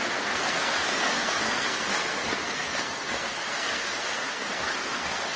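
Steady rush of fast-moving seawater.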